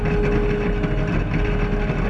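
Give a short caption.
Combine harvester running steadily as wheat pours from the fill auger into its grain tank: a constant mechanical hiss over a low machine hum.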